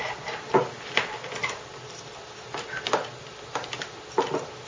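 Irregular small clicks and taps, about a dozen, from wires and clips being handled while the speaker leads are connected to a small amplifier board.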